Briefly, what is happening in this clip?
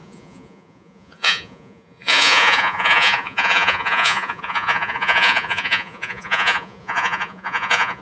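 A coin spun on a hard surface: a few light taps.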